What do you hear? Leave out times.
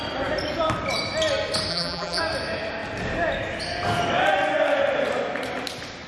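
A basketball bouncing repeatedly on a wooden gym floor during play, with players' voices calling out, echoing in a large gym.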